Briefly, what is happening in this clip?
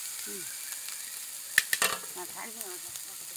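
Chopped vegetables sizzling in hot oil in a shallow frying pan over a wood fire, with scattered sharp clicks.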